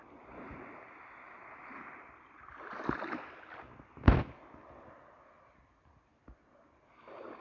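Small waves lapping and washing up on a sandy beach on a calm sea, the wash swelling and fading. There is one sharp thump about halfway through.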